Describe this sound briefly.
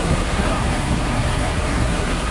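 Cummins ISM inline-six diesel of a 2010 MCI D4500CT coach running steadily, a low rumble heard from inside the cabin with the air conditioning on.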